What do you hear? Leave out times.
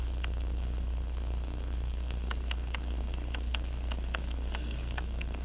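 Light metallic clicks and small taps of needle-nose pliers working brass taper pins into a Hermle clock movement's plates.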